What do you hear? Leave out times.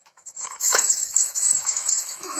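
Scattered clicks and knocks of plastic and wooden toys being handled.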